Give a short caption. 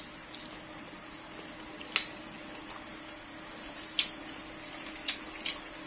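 Crickets chirring steadily and high in the background, with scattered short clicks and taps from eating: a fork against a metal tray and the smacks of chewing noodles.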